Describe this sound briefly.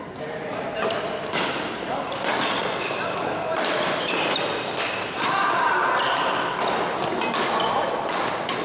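A badminton doubles rally in a large indoor hall: sharp, irregular hits of rackets on the shuttlecock and short high squeaks of sports shoes on the court mat, all echoing in the room.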